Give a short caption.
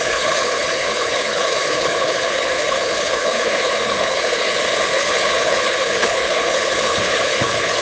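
Steam locomotive Metropolitan Railway E class tank No. 1 hissing steam steadily as it moves slowly.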